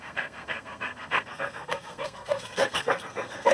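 Blue heeler panting hard, faint and quick at about four breaths a second: the dog is out of breath from running after the ball.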